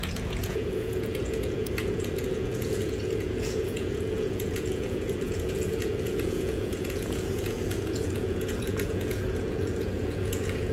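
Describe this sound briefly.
A dog licking and drinking at a bottle's metal sipper tube, with scattered small wet clicks over a steady low hum.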